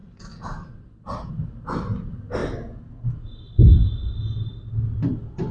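Marker pen writing on a whiteboard: a string of short, faint scratchy strokes, with a thin high squeak lasting about a second near the middle. A single dull knock comes about four seconds in.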